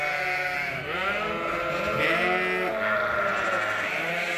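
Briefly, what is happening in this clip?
A pen of Suffolk lambs, weaned the day before, bleating without pause, many voices overlapping into a constant chorus.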